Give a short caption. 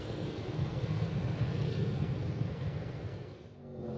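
River jet boat running at speed, its engine at high revs over a loud rush of noise.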